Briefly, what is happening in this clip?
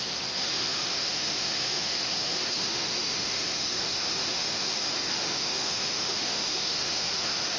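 Sawmill band saw cutting lengthwise through a large mahogany log: a steady, even high-pitched hiss with no break.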